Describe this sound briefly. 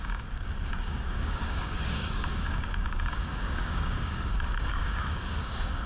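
Wind buffeting the microphone of a skier's camera while skiing downhill, with the skis hissing and scraping over groomed snow.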